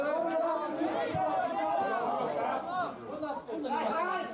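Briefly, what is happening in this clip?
Spectators' voices talking over one another, loud and close.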